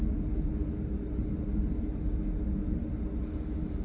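Steady low background hum and rumble with a faint constant tone, like room or appliance noise; no bird calls stand out.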